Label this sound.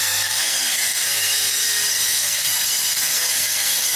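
circular saw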